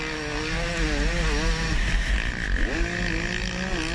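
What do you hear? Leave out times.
Dirt bike engine revving up and down as it is ridden hard over a motocross track, with wind rushing over the mounted camera's microphone.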